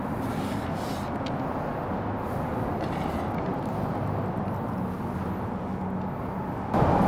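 Steady low background noise with no clear source, stepping up suddenly louder about six and a half seconds in.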